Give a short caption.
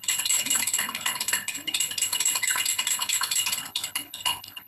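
A raw egg with a pinch of salt being beaten in a glass tumbler: rapid, continuous clinking of the utensil against the glass.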